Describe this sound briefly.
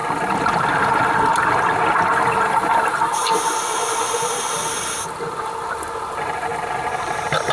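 Scuba regulator exhaust heard underwater.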